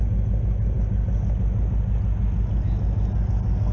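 Sportfishing boat's engine running: a loud, steady low rumble with a fast, even pulsing that cuts in abruptly at the start.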